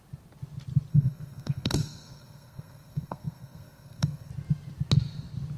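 Irregular clicks and taps with low thumps of handling close to a microphone, as a plastic water bottle is capped and handled at a lectern; the sharpest click comes about one and a half seconds in.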